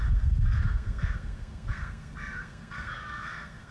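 Harsh bird calls, crow-like caws with falling pitch, repeated about every half-second to second, over a low rumble that is heaviest in the first second and then eases.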